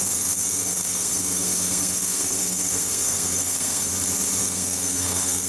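A 42 kHz ultrasonic cleaner running: a steady buzzing hum with a high hiss from the agitated water in its tank.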